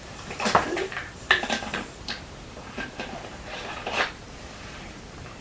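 A boy drinking from a plastic bottle and handling it: a run of short, sharp noises, the loudest about half a second in.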